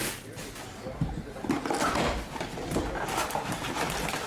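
Cardboard trading-card hobby box being opened by hand: the lid and flaps scrape and click, and the foil card packs inside rustle and slide as they are lifted out, with a few short squeaks around the middle.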